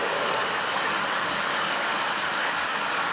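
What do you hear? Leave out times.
Several Lionel electric toy trains running together on three-rail track: a steady whirring rumble of their motors and metal wheels on the rails.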